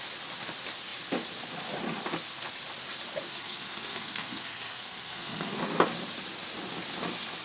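Steady rain falling on a wooden deck, with a few faint knocks about a second in, around two seconds in and about six seconds in.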